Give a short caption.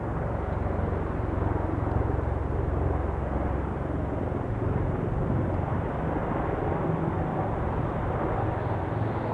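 AH-64 Apache attack helicopter flying low toward the listener, its rotor and engine noise steady and continuous, mixed with strong wind buffeting the microphone.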